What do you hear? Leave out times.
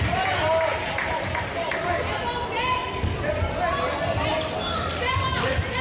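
Basketball bouncing on a hardwood court during play, with many indistinct voices of players, coaches and spectators calling and chatting, echoing in a large sports hall.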